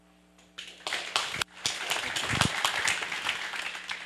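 A small audience applauding. A few separate claps about a second in, then fuller clapping that tails off near the end.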